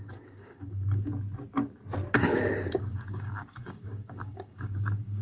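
A plastic compressor start relay being wiggled onto the metal terminal prongs of a freezer compressor by hand. Scattered small clicks and scraping, with a low intermittent rumble.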